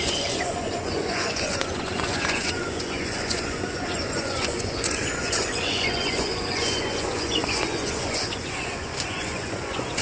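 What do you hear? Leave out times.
Footsteps crunching over tilled soil and dry crop stubble, with birds chirping in the background.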